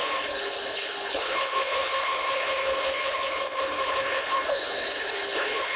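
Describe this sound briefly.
Automated pillar drill with a stepper-motor feed drilling a graphite block.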